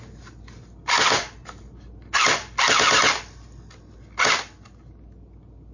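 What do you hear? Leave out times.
Electric MP5 gel blaster dry-firing five short full-auto bursts with no gel balls loaded.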